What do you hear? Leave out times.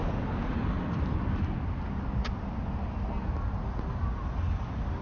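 Outdoor street ambience: wind rumbling on the microphone over the steady noise of road traffic.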